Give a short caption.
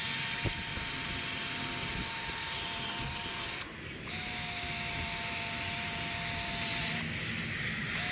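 Power drill spinning a 500-grit sanding disc pressed against a plastic headlight lens: a steady motor whine over a rough sanding rasp, broken by a few short pauses. This is the first, coarsest sanding stage that cuts off the hazed, yellowed surface of the lens.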